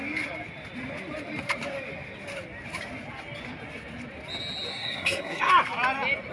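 Shouting voices over crowd babble at a kabaddi match, with a few sharp slaps or claps scattered through. The loudest shouts come in the last two seconds. A high steady tone sounds twice in the second half.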